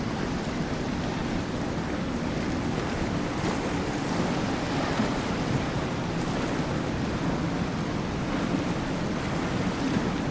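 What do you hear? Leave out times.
Outboard-powered boats running through choppy inlet water.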